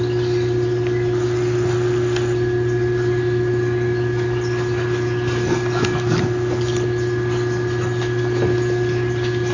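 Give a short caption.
Soft scattered taps and scuffles of a cat and a cocker spaniel play-wrestling on a rug, over a steady hum with one constant tone.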